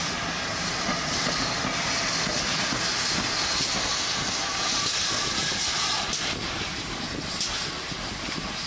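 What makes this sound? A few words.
train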